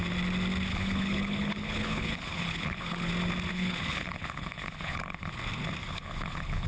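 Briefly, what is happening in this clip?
Subaru WRX STI's 2.5-litre turbocharged flat-four engine under hard acceleration on an autocross run. Its note climbs again and again and drops back as the driver goes on and off the throttle between cones, over a steady rush of wind and road noise on the exterior-mounted camera.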